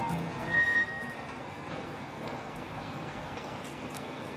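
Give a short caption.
Heritage tram running along its track with a steady rumble.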